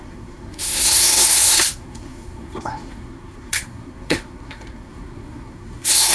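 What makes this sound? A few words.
cordless drill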